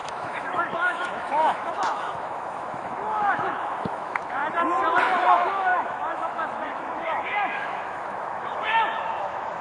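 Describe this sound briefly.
Voices talking and calling throughout.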